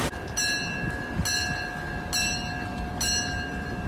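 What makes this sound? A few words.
level crossing bell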